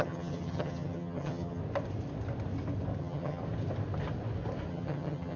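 Steady low rumble of an underground MRT station and its running escalator, with scattered footstep taps.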